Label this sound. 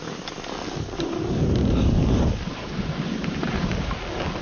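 wind noise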